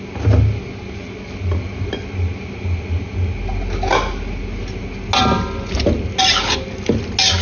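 Metal spatula scraping and clinking against a metal wok while stirring a saucy stew of meat and vegetables. There are a few sharp metallic scrapes with a brief ring, starting about five seconds in.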